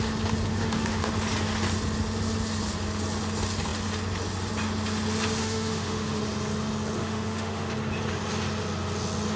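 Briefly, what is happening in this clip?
John Deere 270C LC excavator's diesel engine running steadily, its pitch dipping briefly now and then. Over it, barn timbers and siding crunch and splinter under the bucket.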